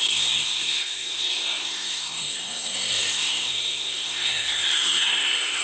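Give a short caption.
Battery-powered grass trimmer's electric motor whining at speed as its spinning cutting head saws into a thin woody sapling stem, the pitch dipping as it bites.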